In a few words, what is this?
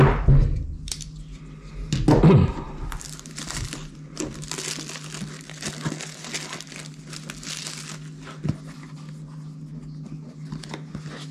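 shrink wrap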